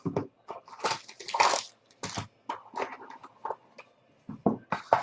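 Hands handling a trading-card box, its card sleeves and the cards: a run of irregular rustles, scrapes and taps, busiest in the first two seconds, with a short lull before more handling near the end.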